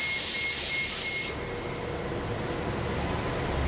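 Loud pneumatic air hiss from a city bus with a rapid high-pitched warning beep pulsing over it. Both cut off suddenly about one and a half seconds in, leaving low traffic noise.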